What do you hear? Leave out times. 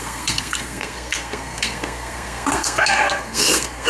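Mukbang eating sounds.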